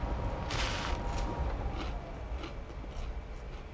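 Crunchy seasoned french fries being chewed: a loud crunch just under a second in, then a scatter of fainter crunches, over a low steady hum.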